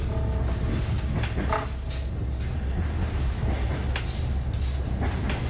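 Loud, steady low rumble with a hiss over it. A brief pitched sound comes about half a second in and another near two seconds.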